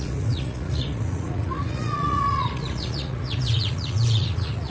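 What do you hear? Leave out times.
Outdoor ambience.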